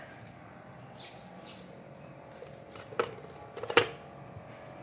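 Two sharp knocks about a second apart near the end, the second louder, as a hand puts dried butterfly pea flowers into the metal strainer of a teapot.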